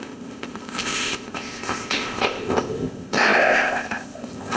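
Sheets of paper rustling and crinkling as a letter is unfolded and handled, with a few light clicks. About three and a half seconds in, a young man bursts into a short laugh, and a brief hiss follows near the end.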